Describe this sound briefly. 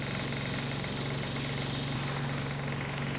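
Bus engine idling while the bus stands at a stop, heard from inside the passenger cabin as a steady low hum with rattly vibration.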